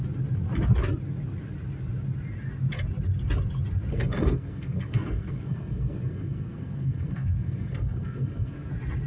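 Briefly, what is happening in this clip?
Car driving on an unpaved dirt road, heard from inside the cabin: a steady low rumble of engine and tyres, with scattered knocks and rattles from the rough surface.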